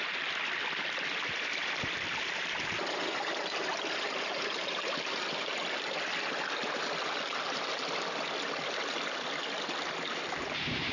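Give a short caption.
Glacial meltwater stream running fast over stones and ice.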